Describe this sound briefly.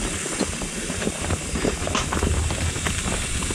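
Footsteps of several hikers on a dry dirt trail, irregular scuffing and crunching steps, over a steady faint high hiss.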